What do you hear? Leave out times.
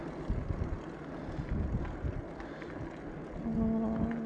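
Wind buffeting the microphone of a handlebar-mounted camera on a moving fat-tyre bicycle: an uneven low rumble that swells and drops throughout.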